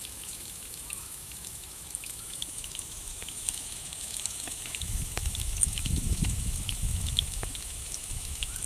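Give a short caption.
Batter-coated mantis shrimp deep-frying in hot oil: a steady sizzle full of small crackling pops.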